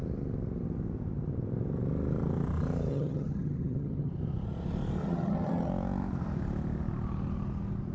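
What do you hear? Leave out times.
Motorcycles riding past one after another over a steady low rumble. Each engine note swells and glides in pitch as the bike goes by, several times over.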